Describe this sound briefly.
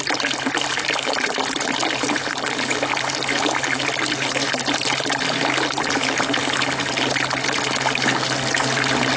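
Water pouring and trickling steadily, a continuous splashing wash dotted with small drips, over a faint steady low hum.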